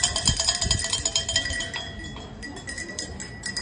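Small metal souvenir cowbells on a display rack clanking and ringing as a hand shakes them. The strikes come thick and fast at first and thin out to scattered clanks after about two seconds.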